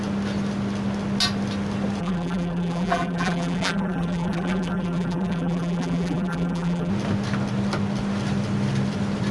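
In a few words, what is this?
wire handling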